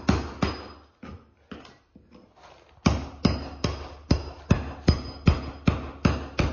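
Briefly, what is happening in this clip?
Hammer striking a chisel, chipping away the cement floor fill around a radiant-heat PEX tube to free it for repair.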